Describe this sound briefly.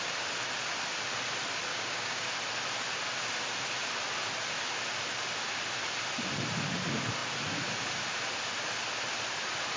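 Waterfall cascading down a steep rock face.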